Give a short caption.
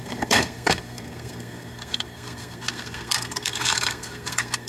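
Hands handling parts on a metal tube amplifier chassis: scattered clicks and knocks.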